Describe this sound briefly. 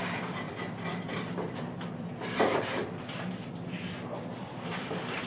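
Packaging being handled: a clear plastic bag crinkling and rustling as it is pulled off an air rifle, with cardboard packing pieces knocking against the long shipping box.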